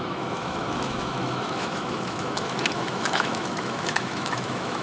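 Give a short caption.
Skin-on fish fillets frying in hot oil in a pan: a steady sizzle with many small crackles and pops.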